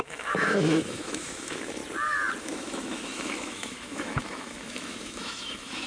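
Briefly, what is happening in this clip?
Crows cawing a few times. Between the calls a metal ladle scrapes and turns steamed biryani rice in a large steel pot.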